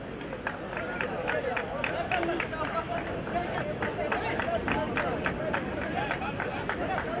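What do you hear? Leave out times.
Crowd of football spectators, many voices shouting and chattering at once.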